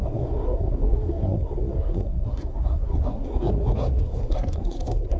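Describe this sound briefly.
Wind buffeting the microphone in a heavy rumble, over a wavering mid-pitched drone and scattered short clicks.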